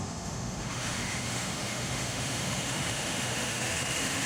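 Small wheeled robot's drive motor whining, rising in pitch about a second in as the robot sets off, then holding a steady high whine over a constant hiss.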